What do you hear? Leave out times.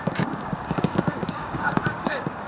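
Footballs being kicked and passed on a grass pitch: a run of short, sharp thuds at irregular intervals.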